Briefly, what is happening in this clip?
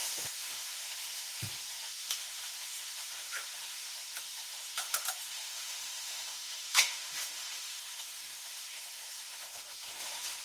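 Minced meat sizzling steadily in a frying pan, with a wooden spatula stirring and scraping it and knocking against the pan now and then.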